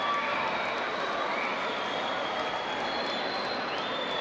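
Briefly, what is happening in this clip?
Arena crowd cheering and clapping, with drawn-out calls rising above the noise.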